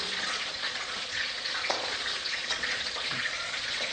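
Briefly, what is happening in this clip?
Hot oil bubbling and sizzling in a kadai as marinated chicken pieces deep-fry. A few clinks and scrapes of a steel slotted spatula against the pan as the pieces are lifted out.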